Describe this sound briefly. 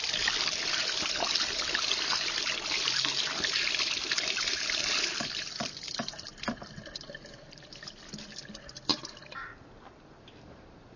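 Tap water running into a stainless steel colander as raw diced meat is rinsed by hand.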